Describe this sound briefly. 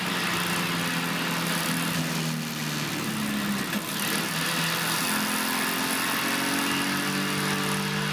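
BMW 325ti Compact's 2.5-litre straight-six, heard inside the cabin, revving up and down through the gears at speed, with the revs dropping several times for corners, over steady road noise.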